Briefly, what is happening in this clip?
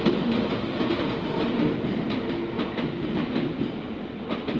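Meitetsu electric train running over the tracks.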